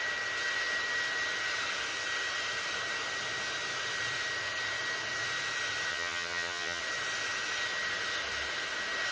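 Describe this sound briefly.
Handheld hair dryer blowing steadily.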